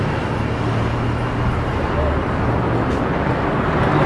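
City street ambience: a steady rumble of road traffic with faint voices of passers-by.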